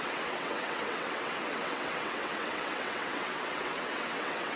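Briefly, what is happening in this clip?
Rushing water of a waterfall.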